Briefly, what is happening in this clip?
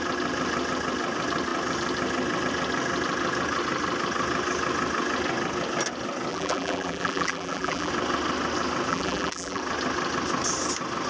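Tractor diesel engine running steadily at idle, with a few short metallic clicks.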